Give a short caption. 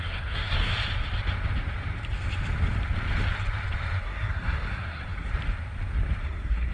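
Strong wind buffeting the microphone over choppy water, a steady rushing noise.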